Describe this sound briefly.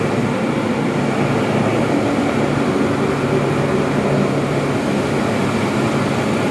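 Electric heater and fans of a bed bug heat-treatment set-up running together: a loud, steady rush of blown air with a low hum underneath.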